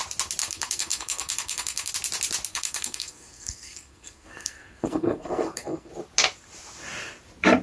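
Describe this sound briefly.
A small glass jar of Tamiya XF-5 flat green acrylic paint shaken hard.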